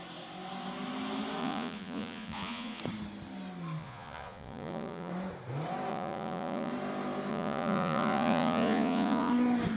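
Competition car engine revving hard as it accelerates, its pitch dropping and climbing again several times as it shifts gear, growing louder near the end as it approaches.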